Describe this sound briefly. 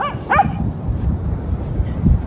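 Small dog yapping while playing.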